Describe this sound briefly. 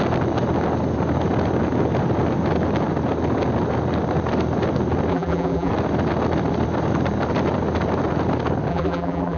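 Steady wind rush on the microphone while riding a small motorcycle at road speed, with the engine running steadily underneath.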